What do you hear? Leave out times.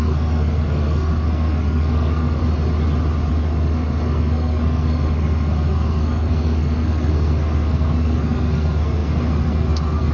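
Steady in-flight cabin drone of a Bombardier CRJ-900 airliner: its rear-mounted turbofan engines and the airflow over the fuselage, a loud deep hum with a few faint steady tones above it.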